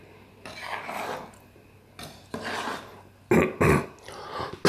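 A person coughing and clearing their throat in several short bursts, the loudest near the end.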